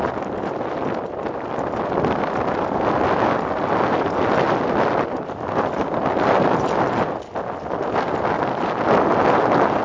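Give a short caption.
Continuous crunching and rattling of travel over loose rock on a rocky trail, with wind on the microphone. It is loud throughout and swells and dips unevenly.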